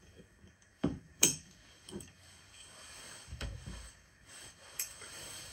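Kitchen utensils and containers being handled on a worktop: two sharp knocks a little over half a second in, a softer tap, a dull thud about three and a half seconds in and a last click near the end, with faint rustling between.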